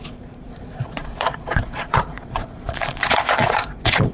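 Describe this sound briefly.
Hands opening a cardboard hobby box of trading cards and lifting out the wrapped card packs. The sound is irregular taps, scrapes and short bursts of crinkling wrapper.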